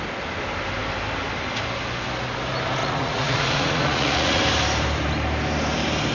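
Street traffic: a steady low engine hum, with a vehicle passing that swells and fades about three and a half to five and a half seconds in.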